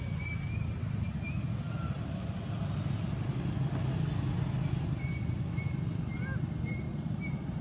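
Steady low rumble of outdoor background noise, like distant traffic, with a held high note early on and then a series of short high chirps about twice a second near the end.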